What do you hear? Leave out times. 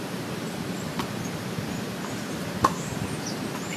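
Tennis ball being hit back and forth in a warm-up rally.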